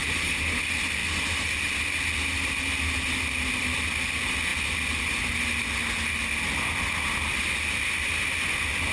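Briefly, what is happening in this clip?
Yamaha Thundercat motorcycle riding at road speed: steady wind rush over the bike-mounted camera's microphone, with the inline-four engine running underneath.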